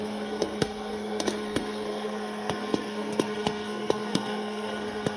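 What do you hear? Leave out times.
Hello Kitty hot-air popcorn machine running, its blower making a steady hum while corn kernels pop in frequent, irregular sharp pops.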